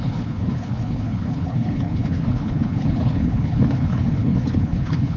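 Car driving slowly on an unpaved road, heard from inside the cabin: a steady low rumble of engine and tyres.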